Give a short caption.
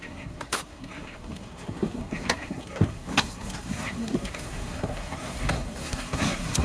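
Scattered clicks and knocks as people climb into a parked helicopter's cabin and settle in, with indistinct voices in the background.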